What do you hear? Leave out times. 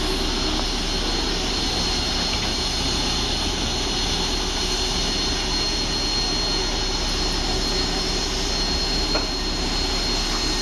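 Passenger carriages of a steam-hauled train rolling past, a low rumble with wheels clicking over the rail joints.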